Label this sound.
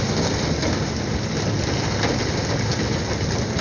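fish net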